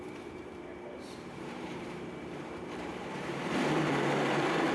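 Vitamix blender motor starting up and blending a jar of frozen bananas, kale, almond milk and honey, growing steadily louder as it speeds up, then stepping up sharply in loudness about three and a half seconds in.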